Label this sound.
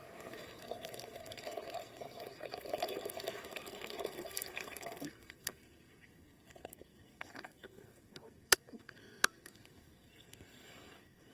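pouring liquid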